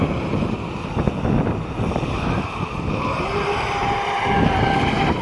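Radio-controlled model boat's motor running, with a faint steady whine that comes in clearly from about three seconds in and lasts almost to the end, over wind noise on the microphone.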